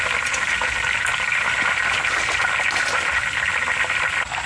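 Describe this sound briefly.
Hot oil sizzling and crackling steadily around a whole chicken deep-frying in a large wok.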